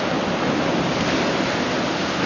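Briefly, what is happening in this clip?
Ocean surf breaking on a beach.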